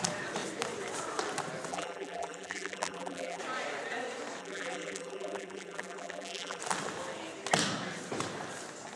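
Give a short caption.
Voices calling out from around a wrestling mat while two wrestlers scuffle, with thuds and slaps of bodies and feet on the mat.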